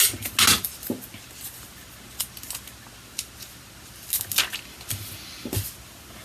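Scissors cutting paper: two sharp snips in the first second, then a quiet stretch and a few lighter snips and clicks between about four and six seconds in.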